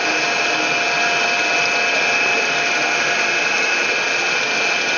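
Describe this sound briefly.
Steady mechanical whirring: a constant high whine over a hiss, unchanging throughout, typical of a small motor running.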